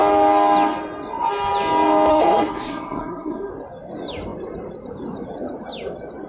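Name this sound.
train horn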